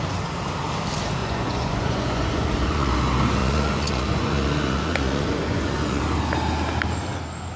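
Road traffic with a heavy vehicle's engine running, a steady low rumble that grows to its loudest around the middle and drops off near the end.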